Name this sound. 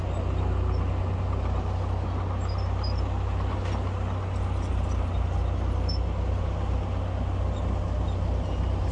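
construction machinery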